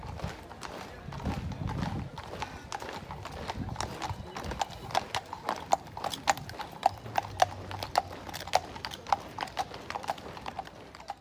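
Shod horse's hooves clip-clopping on the road, sharp ringing clicks at about two to three a second that grow louder about halfway through as the horse passes close by.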